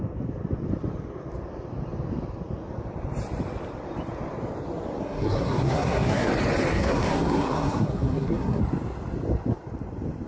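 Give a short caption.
Road traffic: a vehicle goes past.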